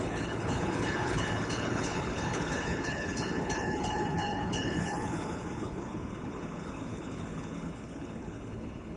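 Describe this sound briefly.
A passenger train led by an ALCO S4 diesel locomotive rolls by. The engine drones steadily and the wheels click over rail joints.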